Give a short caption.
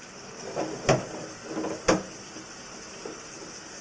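Sewer inspection camera's push cable being pulled back out of the line.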